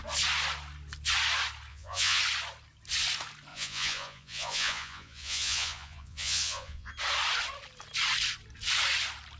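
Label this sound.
water swishing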